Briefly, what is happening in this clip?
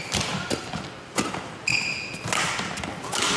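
Badminton rally: rackets striking the shuttlecock in an irregular run of sharp hits, with brief shoe squeaks on the court floor between them.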